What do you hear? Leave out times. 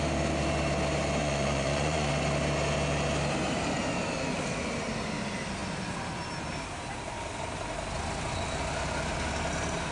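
NovaBus RTS transit bus's diesel engine running loud and steady at raised revs.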